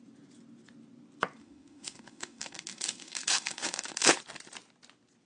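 A baseball card pack's wrapper being torn open by hand and crinkling. A single sharp click comes about one and a half seconds in, then a dense run of crackles lasting about two and a half seconds, loudest near its end.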